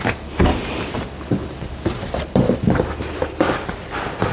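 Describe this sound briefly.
Handling sounds at a cutting table: denim jeans rustling as they are shifted and smoothed on a cutting mat.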